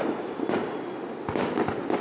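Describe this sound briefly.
Aerial fireworks shells bursting in a rapid barrage.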